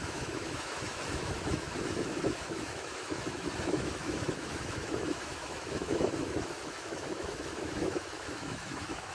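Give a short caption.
Fast-flowing water rushing and churning into whitewater, a steady rush with uneven low gusts of wind buffeting the microphone.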